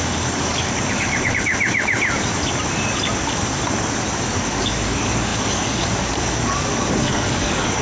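Outdoor ambience of a steady high insect drone. About a second in there is a short, rapid run of about eight chirps, and a few faint ticks are scattered through.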